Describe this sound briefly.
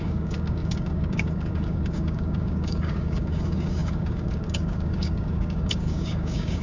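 Steady low hum of a car idling, heard inside the cabin, with small scattered clicks and rustles from handling things in the seat.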